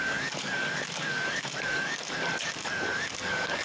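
A bird repeating a short, even whistled note about twice a second, with a few faint clicks of fingers handling food and eating.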